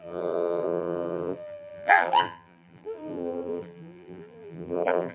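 Two small dogs, a Lhasa Apso and a black-and-white dog, 'talking': a long growly grumble, a sharp high yelp, a wavering whining moan, then a short bark near the end.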